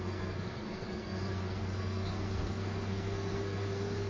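Optare Vecta single-deck bus's diesel engine droning under way, heard from inside the saloon, with a steady whine that rises slightly in pitch. The low engine note briefly drops away about a second in, then comes back.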